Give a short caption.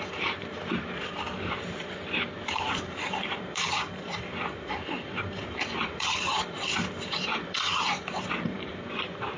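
Freezer frost being bitten and chewed close to the microphone: irregular crisp crunches throughout.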